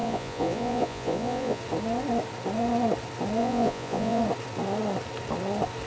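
White fantail pigeon cooing: a steady run of coos, each rising and falling in pitch, a little faster than one a second.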